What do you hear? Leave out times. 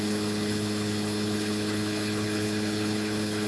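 Electric palm sander rigged as a paint shaker running steadily, vibrating two bottles of acrylic paint clamped in PVC holders on its pad to mix the settled pigment; a loud, even buzzing hum.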